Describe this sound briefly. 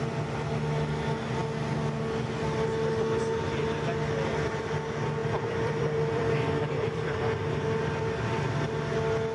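Engine and hydraulic drive of the Grand Éléphant, a giant walking mechanical elephant, running close by: a loud, steady machine drone with a fixed hum.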